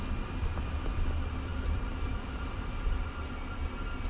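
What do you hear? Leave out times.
Cabin noise in a Waymo Jaguar I-PACE electric car: a steady hum with a few level tones while it waits.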